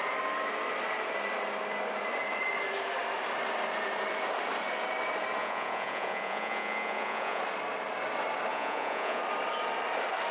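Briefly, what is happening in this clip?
Cabin sound of a diesel railcar running on rural track: a whine that rises slowly in pitch as the train gathers speed, with wheels clicking over rail joints.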